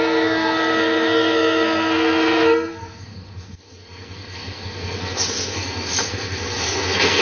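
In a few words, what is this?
train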